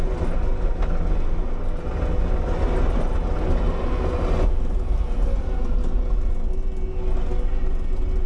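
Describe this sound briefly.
Kubota SVL75-2 compact track loader's diesel engine and hydraulic Bobcat Brush Cat rotary brush cutter running while mowing, heard from inside the cab: a loud, steady drone with a deep rumble.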